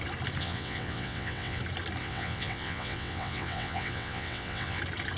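Steady trickle of running water, with a few faint clicks of soil being pressed by hand into a polybag.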